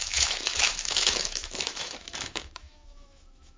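Foil wrapper of a trading-card pack crinkling in the hands; it stops about two and a half seconds in.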